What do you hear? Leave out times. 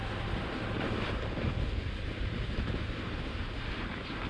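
A snowboard sliding and scraping over packed snow, with wind rushing across the camera's microphone.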